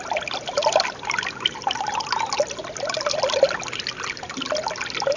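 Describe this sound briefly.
Shallow stream trickling and babbling over stones, a steady flow with irregular small gurgles and splashes.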